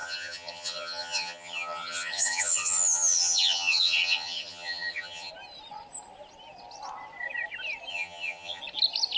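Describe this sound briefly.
Bushveld nature sounds: several birds calling in short descending whistled phrases over a steady pulsing chorus of frogs.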